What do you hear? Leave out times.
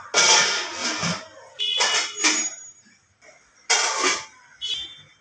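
Aluminium pot lids clattering and ringing as they are set onto the cooking pots and knock against them, in about four separate clangs.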